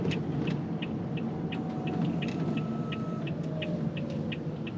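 Steady road and engine rumble inside a moving car, with the turn signal ticking evenly about three times a second.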